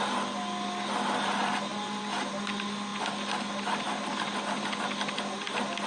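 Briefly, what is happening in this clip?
Servo motors on a CNC router gantry, driven by GeckoDrive G320X servo drives, whining quietly as the machine jogs: short tones that shift pitch as each move starts and stops, over a steady low hum.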